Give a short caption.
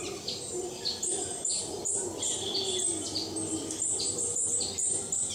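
Costa Rican rainforest dawn chorus.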